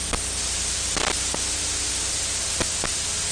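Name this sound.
tape noise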